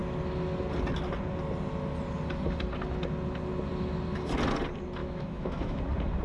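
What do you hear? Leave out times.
Diesel engine of a compact construction machine running steadily at work, with scattered metallic clanks and knocks.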